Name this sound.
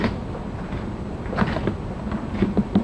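knocks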